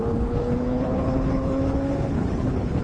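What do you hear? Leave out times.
Sport motorcycle's inline-four engine, a Kawasaki ZX-6R 636, riding in traffic. Its pitch rises under acceleration, holds while cruising, and falls through a long slowdown before rising again. A steady rush of wind noise runs underneath.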